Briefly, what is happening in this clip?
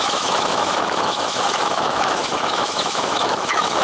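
Wind buffeting the microphone and water rushing and splashing past the hull of a sailing yacht under way: a loud, steady rush with a constant crackle.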